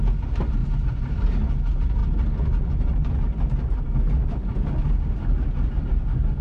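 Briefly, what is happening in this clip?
Old Datsun 620 pickup rolling over rough grassy ground, a steady low rumble with rattles and knocks from the body.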